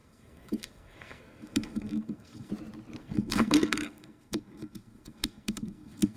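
Laptop keys and trackpad clicked and tapped in scattered, irregular clicks, with a louder, busier stretch of clicking and handling about three seconds in.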